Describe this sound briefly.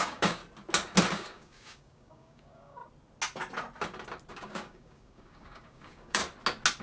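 Plastic projector casing being snapped and cracked apart with pliers: bursts of sharp cracks and creaks in several clusters.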